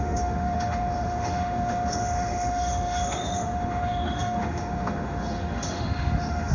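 A steady high-pitched hum holding one pitch, over a low rumble of outdoor background noise.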